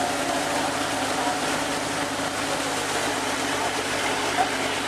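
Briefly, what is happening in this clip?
A boat's engine running steadily, giving a low hum with several steady tones, over the rush of river water and wind.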